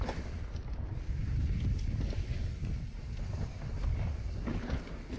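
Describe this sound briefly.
Mountain bike riding down a dry dirt trail: steady wind rumble on the camera microphone and tyre noise on the dirt, with frequent short rattles and knocks from the bike over bumps.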